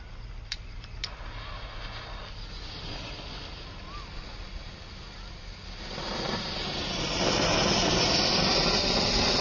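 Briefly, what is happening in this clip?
Hand-held Diwali 'pencil' firework burning with a steady hiss as it throws a jet of sparks.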